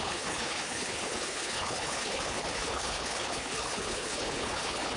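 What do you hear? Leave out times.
Hurricane eyewall winds howling with driving rain: a loud, steady rush with brief surges.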